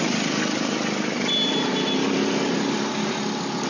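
Steady ambient noise, an even hiss-like background with no clear source standing out, and a brief faint high tone about one and a half seconds in.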